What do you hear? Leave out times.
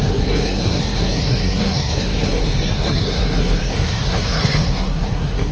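Truck-mount hot-water carpet extractor running through a Vantool cleaning wand: a steady vacuum roar with a low hum and a high spray hiss as the wand is pulled across the carpet.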